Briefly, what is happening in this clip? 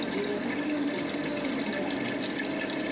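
Reef aquarium's water circulation: a steady sound of running, trickling water that goes on without a break.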